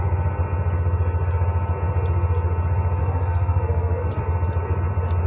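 A steady low hum runs throughout, with faint light crinkles and ticks of origami paper being folded and pressed by hand.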